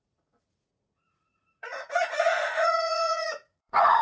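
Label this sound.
rooster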